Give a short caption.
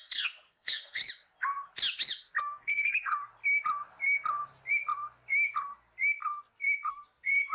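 White-rumped shama (murai batu) singing: a few loud sharp notes.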